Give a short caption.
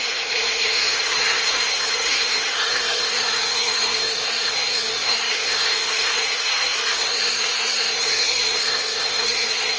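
Electric dog-grooming clipper running steadily as it is worked through a dog's coat, a constant motor hum with a thin high whine over it.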